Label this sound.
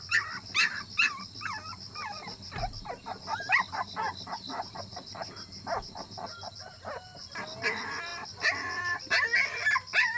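animal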